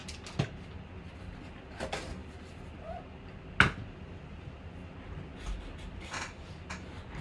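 Handling sounds from foil sports-card packs: a few short rustles and clicks, with the loudest, a sharp knock about four seconds in, as the packs are set down on the table.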